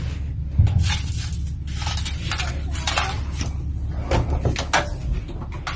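A wooden interior door being opened by its small knob: scattered light knocks and handling bumps, with a sharp latch click, the loudest sound, about four and a half seconds in, over a steady low hum.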